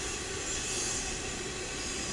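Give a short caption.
Double-stack intermodal container train rolling past: a steady rumble and rattle of the freight cars, with a faint thin wheel squeal at times and a few clacks of wheels over the rail.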